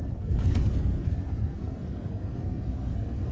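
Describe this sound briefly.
Tipper truck driving along an open road: steady low engine and tyre rumble.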